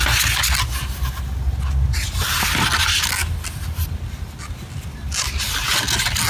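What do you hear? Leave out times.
Paper pages of a hardcover book being turned by hand, rustling and sliding in about four bursts.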